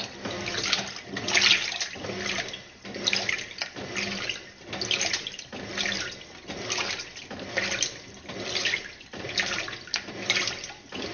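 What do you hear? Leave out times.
Simpson Esprit 550 washing machine agitating a load in water.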